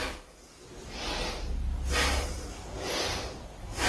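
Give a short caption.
A wooden practice sword (bokken) swung in repeated downward cuts, making a short breathy whoosh with each stroke in a quick, steady rhythm.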